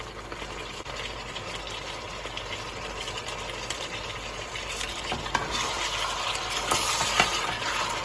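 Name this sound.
frying food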